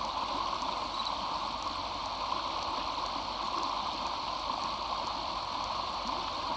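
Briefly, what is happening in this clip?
Floodwater of a swollen, muddy creek rushing steadily over and around fallen tree trunks.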